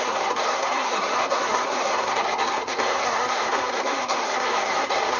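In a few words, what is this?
toy motor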